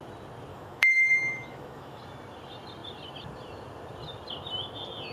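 A single bright ding about half a second in that rings briefly and fades, then small birds chirping over a steady outdoor background hiss.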